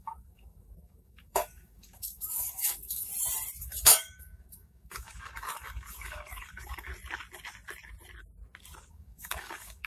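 A plastic measuring scoop scraping and stirring stain-remover powder and water in a plastic tub, with a sharp click of the scoop against the tub about three and a half seconds in, followed by a longer spell of scratchy stirring.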